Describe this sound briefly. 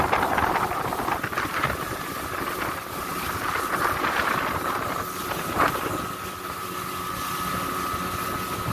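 Outboard motor driving a wooden river boat at speed, a steady engine hum with wind on the microphone and water rushing past.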